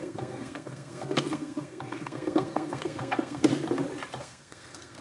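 A spoon stirring thickening leite creme (custard of milk, eggs and flour) in a stainless steel pot: faint scraping and small clicks against the pot's bottom, kept moving so the egg and flour don't stick. It dies away near the end.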